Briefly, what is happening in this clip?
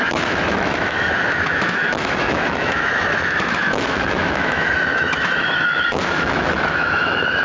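Daytime fireworks barrage: a dense, rapid run of bangs and crackling.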